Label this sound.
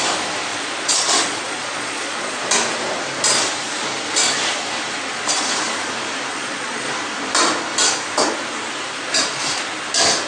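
stirring in pan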